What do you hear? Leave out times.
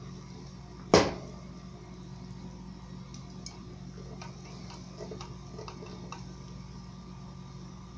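Stainless steel pot knocking and clinking against the gas stove grate as it is tilted and handled: a few single sharp knocks spaced well apart.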